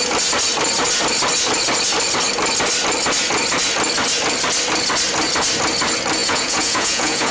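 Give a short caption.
N-6 wire nail making machine running, its punch and cutters striking the wire in a rapid, steady clatter of hammering strokes as it heads and cuts nails.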